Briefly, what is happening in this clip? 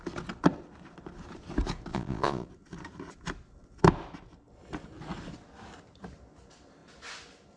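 Irregular clicks, knocks and a few louder thunks of windshield clamps and clips being handled and fitted by hand.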